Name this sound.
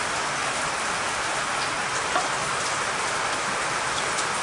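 rain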